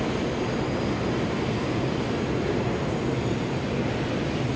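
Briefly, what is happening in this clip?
New York City subway train running alongside the platform.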